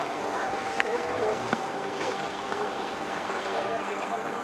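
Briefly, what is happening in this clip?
Outdoor ski-race ambience: a steady hiss with faint distant voices and a few sharp clicks.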